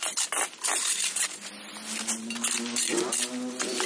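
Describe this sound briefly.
Dense, irregular crackling and rustling, like dry material being handled or crumpled.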